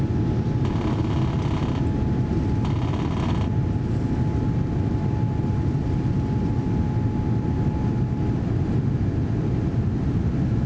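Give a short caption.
Steady low rumble inside the cabin of a Boeing 787-9 airliner: engine and airflow noise with a faint steady whine over it.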